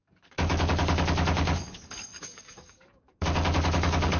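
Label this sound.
machine gun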